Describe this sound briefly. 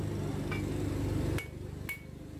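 An engine runs, growing louder.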